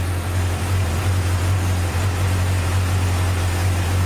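2017 Yamaha R6's inline-four engine idling steadily with a low, even hum, freshly started on new oil and a new filter.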